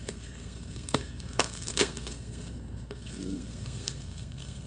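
Bubble wrap and a plastic bag being torn and pulled off a cardboard box, crinkling with a run of sharp crackles, loudest about one and a half to two seconds in. A brief murmur of a voice comes about three and a half seconds in.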